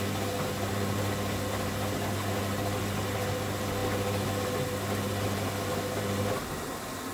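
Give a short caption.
Hoover front-loading washing machine tumbling a sudsy load during its suds-lock routine.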